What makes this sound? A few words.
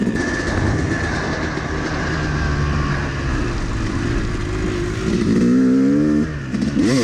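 dirt bike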